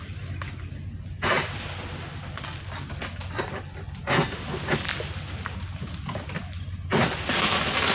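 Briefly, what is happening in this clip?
An egrek, a long-poled oil palm sickle, cutting overgrown drooping fronds: sharp cracks and snaps as the blade bites and tears through the tough frond stalks.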